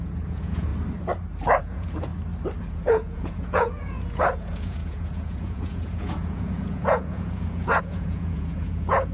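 Dogs barking, about ten short barks at irregular intervals, over the steady low rumble of an Airstream 290 motorhome's engine idling. The engine cuts off near the end.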